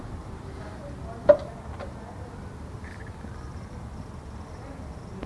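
Insects buzzing steadily, with one sharp click about a second in.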